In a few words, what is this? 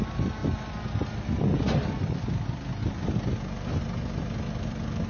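vehicle engine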